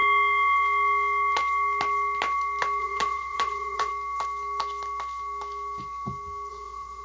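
A single struck metal chime rings with several steady overtones and fades slowly. Over it, a deck of tarot cards being handled and shuffled gives a run of sharp clicks, two or three a second, then a soft low thud near the end.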